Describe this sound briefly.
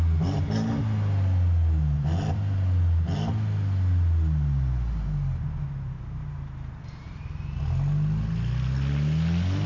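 Mercedes E200 (W213) turbocharged four-cylinder revved hard through a de-silenced exhaust with its stock mufflers removed.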